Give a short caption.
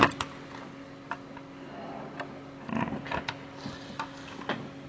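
Precision screwdriver turning a rubber-foot screw in the bottom plate of an Intel NUC mini PC.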